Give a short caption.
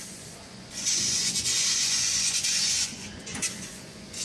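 Fiber laser cutting machine (3 kW) cutting steel sheet.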